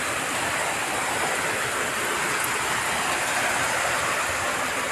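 Heavy rain pouring steadily, an even hiss with no breaks.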